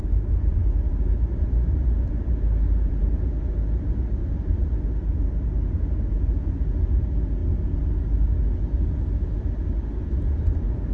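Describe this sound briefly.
Car travelling at highway speed: a steady low rumble of tyres on the road and the engine.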